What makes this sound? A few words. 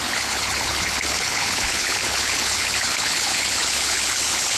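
stream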